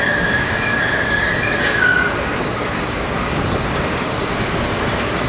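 Steel wheels of a slow-moving train squealing against the rail on a tight curve: one steady high-pitched squeal that drops a little in pitch and stops about two seconds in. A low running rumble from the train continues underneath.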